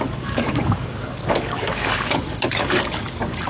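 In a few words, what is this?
rowing boat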